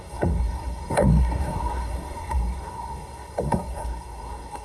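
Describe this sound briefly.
Irregular metal clinks and knocks of a wrench on the fittings of a truck air brake chamber as it is worked loose and swapped for another wrench.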